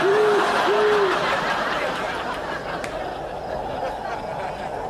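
Studio audience laughing, the laughter fading over a few seconds, while an owl hoots twice near the start.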